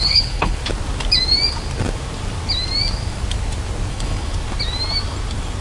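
A bird repeating a short hooked call that dips and then rises in pitch, about once every one to two seconds. A few sharp ticks fall between the calls, over a low steady rumble.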